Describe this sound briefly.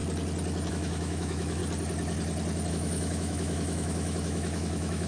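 1979 Chevrolet Monza Spyder's engine, fitted with Edelbrock valve covers, idling steadily at an even speed.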